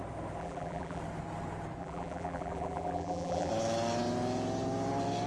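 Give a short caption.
Factory Five Cobra replica's Ford small-block V8 heard from its open cockpit, cruising.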